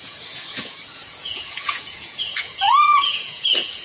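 A baby monkey gives one short squealing coo about three seconds in, rising then falling in pitch. Behind it a bird chirps steadily, about three short chirps a second, and there are a few light knocks.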